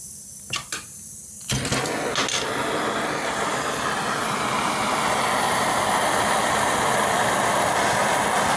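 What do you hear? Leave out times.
Hand-held gas torch: a few handling clicks and a faint hiss of gas.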